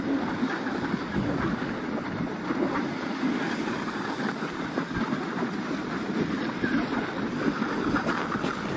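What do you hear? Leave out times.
Skis sliding and scraping over groomed, packed snow, with wind buffeting the microphone.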